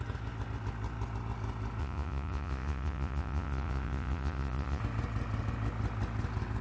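Polaris 850 Patriot two-stroke twin snowmobile engine idling steadily, with a rapid, even beat.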